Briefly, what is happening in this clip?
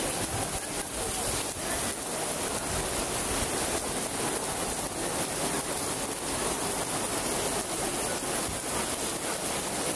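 Heavy rain pouring down steadily: the dense, even hiss of a downpour.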